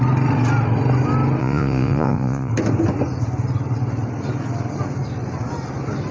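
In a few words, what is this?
engine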